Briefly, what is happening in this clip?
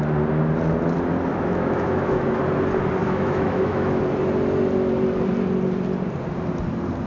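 Busy road traffic: a steady wash of passing vehicles.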